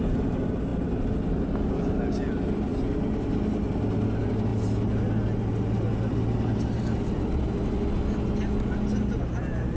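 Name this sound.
bus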